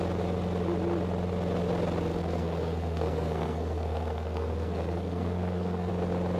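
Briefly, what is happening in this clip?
Van's RV-8 light aircraft's piston engine and propeller running steadily at power, heard from inside the cockpit.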